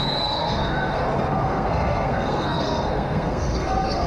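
Echoing gymnasium noise of a volleyball game: sneakers squeaking on the court now and then, ball impacts and indistinct voices.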